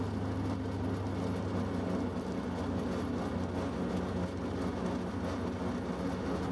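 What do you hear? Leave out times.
Plymouth switcher locomotive's engine running steadily as the train rolls slowly along the track.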